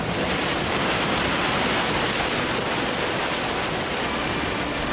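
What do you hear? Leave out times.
Steady, loud rushing noise of torrential muddy floodwater and wind, with no breaks or distinct impacts.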